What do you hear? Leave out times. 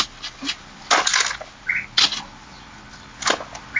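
Hand hoes chopping into and scraping soil.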